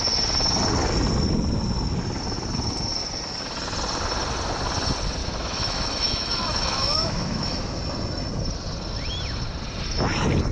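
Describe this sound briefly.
Helicopter rotor noise mixed with wind buffeting the microphone.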